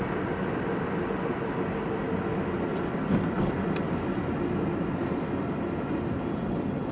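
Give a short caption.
Car being driven on a highway, heard from inside the cabin.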